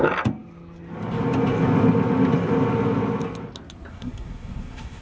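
Rubber-moulding press in a workshop: a short clatter as the metal mould plates are handled, then the machine's motor hums steadily for about two and a half seconds and fades. A few light clicks follow near the end.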